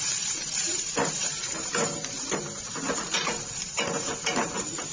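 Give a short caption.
Chopped onions and green chillies sizzling in hot oil in a stainless steel kadai while a metal spoon stirs them, clinking and scraping against the pan again and again.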